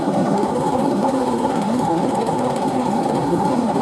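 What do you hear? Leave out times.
Film projector running: a steady mechanical whir with a fast, even clatter from the film-advance mechanism, unchanged throughout.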